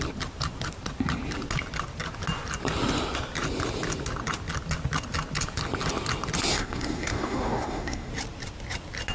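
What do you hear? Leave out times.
Light, irregular clicks and ticks of small metal carburetor parts and a screwdriver being handled as the emulsion tube and jet are fitted back into a small-engine carburetor.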